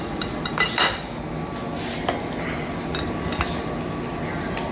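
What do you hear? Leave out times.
Metal fork clinking against a ceramic plate.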